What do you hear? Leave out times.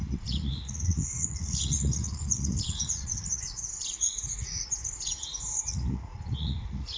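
Small songbirds chirping.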